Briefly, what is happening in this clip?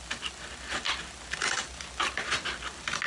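Thin cardboard cereal box being pulled and torn apart by hand: faint, irregular crackles and short rips, with a few louder tears scattered through.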